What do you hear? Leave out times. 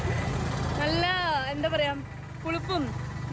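A motor vehicle passes close by on the road.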